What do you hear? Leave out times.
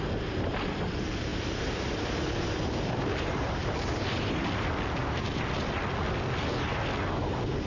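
Go-kart engine running at speed, its pitch rising and falling through the corners, under a steady rush of wind over the microphone.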